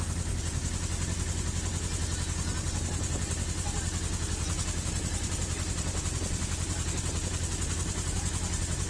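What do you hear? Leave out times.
Tour boat's engine running at a steady speed: a low, even drone with a fast pulse that holds unchanged.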